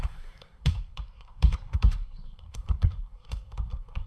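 Computer keyboard keys pressed one at a time in an irregular run of sharp clicks, about two a second: keyboard shortcuts being entered to change views in 3D modelling software.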